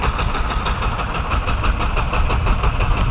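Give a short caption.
Boat engine running steadily at slow trolling speed, with water rushing along the hull.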